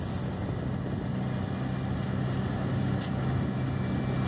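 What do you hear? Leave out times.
Tractor engine and its PTO-driven OMARV TER 190 Extra grass mower running together, a steady loud drone with a high whine over it.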